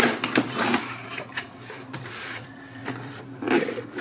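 Cardboard product box being opened by hand: the lid and flaps scrape and rub against each other in several short spells, with a few light knocks.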